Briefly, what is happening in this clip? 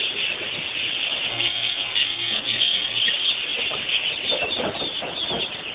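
A steady, dense chorus of wild birds calling and chattering, with a few lower calls standing out now and then.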